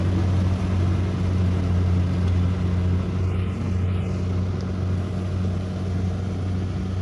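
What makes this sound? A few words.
combine harvester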